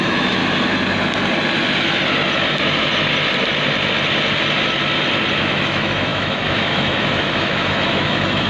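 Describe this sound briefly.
Tractor engine running steadily under load while it drives a straw chopper, with the chopper's rotor and blower noise as it cuts stubble and blows chopped straw into a trailer.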